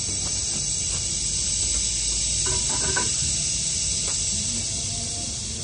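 Cicada singing: a steady, high-pitched buzz that grows louder toward the middle and starts to fade near the end.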